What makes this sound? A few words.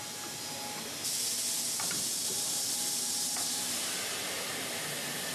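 compressed air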